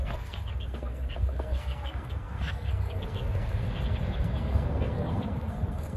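Ducklings peeping, many short high peeps overlapping at several a second, over a steady low rumble.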